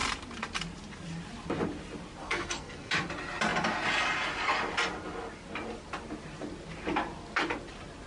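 Kitchen handling sounds: a few clicks and knocks, then a metal mesh basket scraping as it is slid onto the rack of a countertop air fryer oven, and the oven's glass door shut with a knock near the end.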